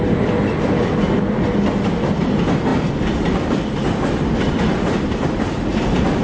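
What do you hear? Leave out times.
Freight train of Talbot hopper wagons hauled by an ET22 electric locomotive rolling past, the wagon wheels clattering steadily over rail joints.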